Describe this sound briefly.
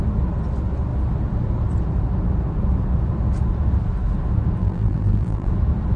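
Steady low rumble of road and wind noise inside a moving car's cabin.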